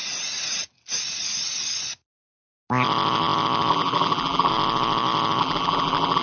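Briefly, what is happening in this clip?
Aerosol spray paint can hissing in a series of about eleven short and longer bursts, as a door is spray-painted.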